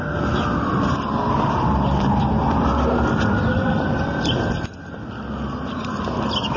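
A distant emergency vehicle siren wailing, its pitch falling and rising slowly, about one full cycle every five seconds, over the low hum of street traffic. Light clicks and rattles of handling come through as well.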